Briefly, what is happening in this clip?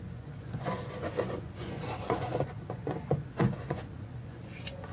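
A small canvas board slid and turned by hand on a wooden tabletop.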